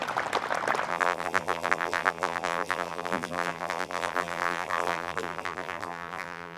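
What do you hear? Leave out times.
Audience applauding.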